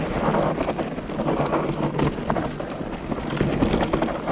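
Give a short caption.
Electric mountain bike riding over a leafy dirt forest trail: tyres rolling on dirt with frequent knocks and rattles from the bike over bumps, and wind rushing on the handlebar camera's microphone.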